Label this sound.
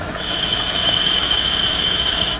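gull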